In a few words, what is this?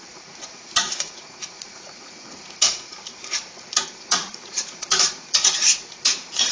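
spoon in pot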